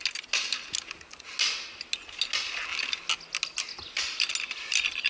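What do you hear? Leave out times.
Zipline pulley running along a steel cable.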